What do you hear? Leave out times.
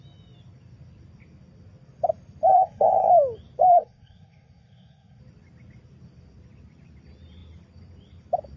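Female spotted dove cooing.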